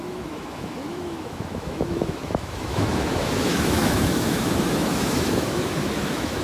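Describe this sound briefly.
Ocean surf washing onto a sandy beach, with wind buffeting the microphone.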